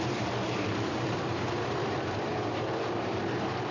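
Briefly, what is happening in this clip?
A field of crate sprint cars racing, their V8 engines running together in a steady, continuous din whose pitch wavers up and down as the cars lift and get back on the throttle around the oval.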